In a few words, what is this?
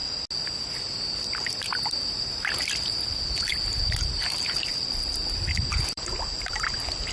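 water splashing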